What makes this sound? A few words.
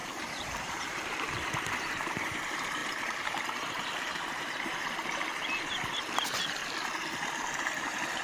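stream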